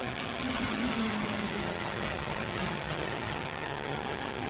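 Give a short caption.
Rubber-tyred Sapporo Municipal Subway Tozai Line train pulling into the platform and braking.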